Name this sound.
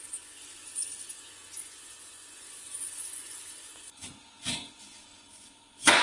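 frozen vegetables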